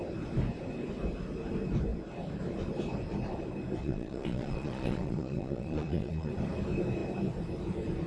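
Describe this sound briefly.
Steady mechanical rumble and hum with a faint high whine, from a jet bridge and a parked airliner during boarding, with footsteps and rolling luggage mixed in.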